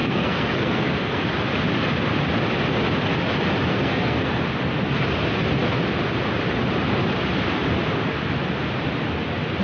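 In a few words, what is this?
ocean waves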